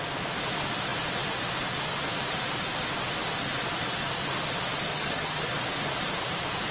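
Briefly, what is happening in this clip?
Steady, even static hiss from the nest camera's audio feed, unchanging throughout.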